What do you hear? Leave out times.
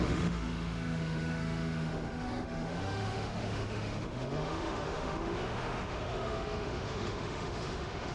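Jet boat's jet-ski engine under way, with the rush of water.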